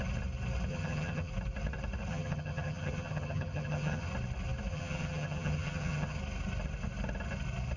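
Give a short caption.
BMW GS adventure motorcycle engine running under way on a gravel track, heard through a camera mounted on the bike, with a heavy low rumble.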